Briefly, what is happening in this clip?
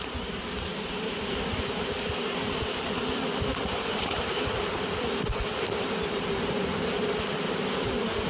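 A swarm of honeybees buzzing steadily as they crowd into a hive box entrance: a dense hum that grows slowly louder, broken by a few brief knocks.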